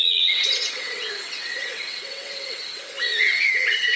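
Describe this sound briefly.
Wild birds calling.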